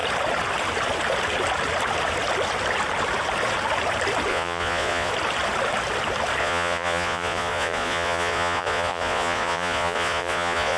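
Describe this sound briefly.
Steady rush of white-water rapids, the river running fast over boulders with no letup.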